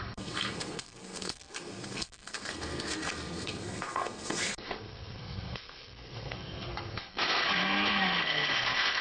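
Toasted bread pieces clicking and rustling as they go into a steel mixer-grinder jar. About seven seconds in, the mixer grinder switches on and runs loudly, blades chopping the dry toasted bread into coarse crumbs.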